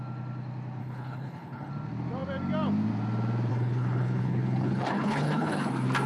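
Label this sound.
fire truck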